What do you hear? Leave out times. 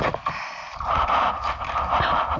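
Gale-force wind gusting over the microphone, swelling and easing in waves, with irregular knocks and rattles of gear as the swamped dinghy and its outboard are handled alongside.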